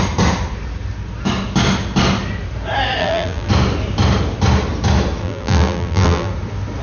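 Sharp knocks, like hammer blows, struck in runs of a few strokes at about two a second, with short pauses between the runs.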